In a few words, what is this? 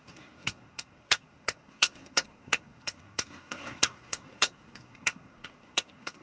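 hand slapping butter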